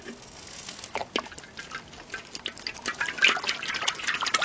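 Cooking oil being poured into a hot metal wok over a wood fire, with scattered crackles that build up about three seconds in.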